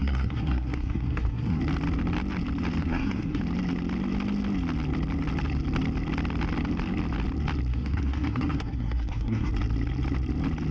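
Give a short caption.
ATV engine running while under way.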